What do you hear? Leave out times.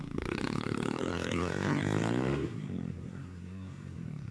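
Honda Trail 125's single-cylinder engine running through a Yoshimura Straight Cyclone straight-through full exhaust system, its revs rising and falling several times.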